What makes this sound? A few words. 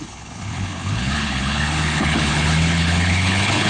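pickup truck engine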